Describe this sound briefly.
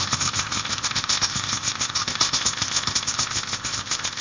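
Piaggio Zip SP scooter's two-stroke engine with a Malossi 172 cylinder kit, PM59 expansion exhaust and 35 mm Keihin PWK carburettor, catching from a cold start and running at a fast idle.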